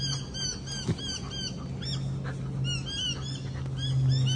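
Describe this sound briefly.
A dachshund growling steadily while tugging on a toy, with birds chirping in quick repeated runs over it.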